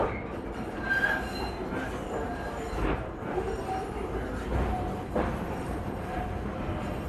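1928 Canadian Car & Foundry streetcar running along its track, heard from inside the car: a steady rumble from the wheels and running gear, a few sharp knocks over the rails, and several short wheel squeals.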